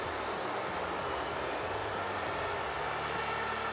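Large stadium crowd making a steady roar of noise during the penalty, with a low steady hum underneath from about three seconds in.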